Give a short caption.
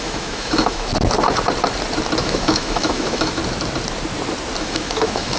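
Hand screwdriver working screws loose on a camper door lock: scattered small metal clicks and scrapes.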